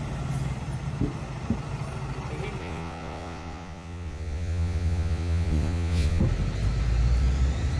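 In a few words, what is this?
truck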